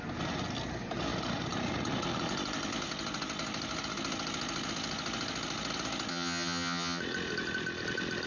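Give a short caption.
Kid kart's small two-stroke engine running, idling and revving, its pitch shifting abruptly several times.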